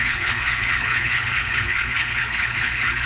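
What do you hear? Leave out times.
HO scale Atlas RS3 model diesel locomotive running slowly along the track, a steady running noise with a light rattle of wheels on rail.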